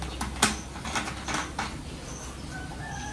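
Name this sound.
pouring soda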